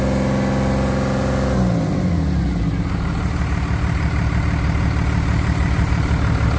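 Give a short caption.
1999 Cummins ISB 5.9 inline-six turbo diesel running at raised revs.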